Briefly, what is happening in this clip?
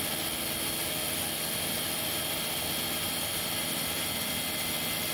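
Hoover WindTunnel V2 (U8121-900) upright vacuum cleaner running steadily at full suction, its nozzle drawing air through a test box.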